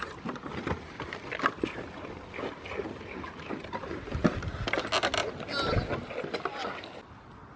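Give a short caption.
Goat kids eating biscuits held out to them over a wooden fence: close, irregular crunching, knocking and rustling.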